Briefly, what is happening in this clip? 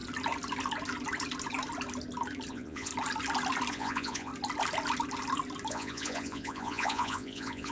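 Steel nail nippers and a thin nail tool working on a thick, yellowed big toenail: an irregular run of small clicks and scraping crackles with a few short pauses, over a steady low hum.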